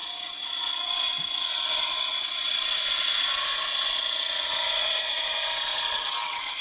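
A thin cutting tool pressed against a cocobolo duck call blank spinning on a wood lathe, giving a loud, steady, high-pitched screech with several whistling tones. It starts just after the beginning and stops near the end.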